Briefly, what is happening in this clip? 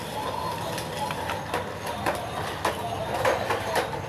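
Plastic stunt RC car tumbling and spinning on a concrete floor.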